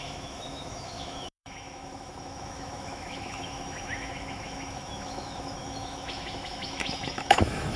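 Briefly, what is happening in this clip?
Forest stream ambience: a steady high insect drone with scattered short bird chirps over flowing water.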